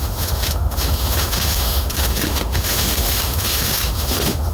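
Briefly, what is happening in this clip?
Plastic bag and foil food wrapping crinkling and rustling in irregular bursts as it is handled and unwrapped.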